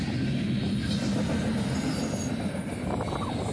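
BNSF double-stack intermodal train's well cars rolling past close by: a loud, steady rumble of steel wheels on rail.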